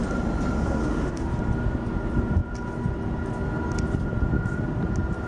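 Diesel passenger locomotive running at a standstill: a steady low rumble with a steady high whine held over it.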